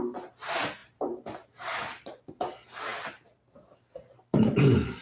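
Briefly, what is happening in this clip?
A Hermann Oak veg-tan belt strap lined with Horween Latigo is pulled fast through a canvas burnishing cloth in a gloved hand.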